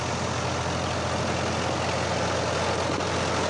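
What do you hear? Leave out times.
Antique farm tractor engine idling steadily.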